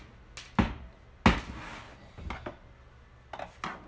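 A series of sharp knocks and clicks from hands and small screws on a TV's plastic back cover and a wooden floor, as back-panel screws are taken out and set down. The loudest knock comes about one and a half seconds in.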